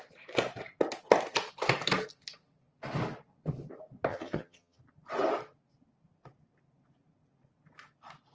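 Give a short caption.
Upper Deck Ultimate hockey card box and its foil pack wrapper being torn open and crumpled by hand, in several bursts of rustling and tearing with short pauses between.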